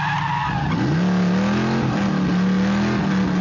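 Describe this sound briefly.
Tires squealing in a slide, falling in pitch.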